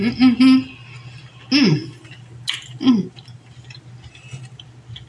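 A person chewing lobster meat, with small wet mouth clicks. A few short hums come in the first three seconds, and only the quiet chewing clicks after that.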